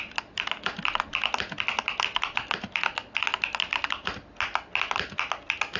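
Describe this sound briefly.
Typing on a Tofu 65% mechanical keyboard fitted with tall SA-profile plastic keycaps.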